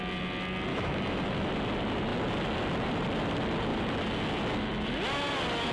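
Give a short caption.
Onboard sound of an AXN foam RC plane in flight: the electric motor and propeller whine over a loud rush of wind on the camera mic.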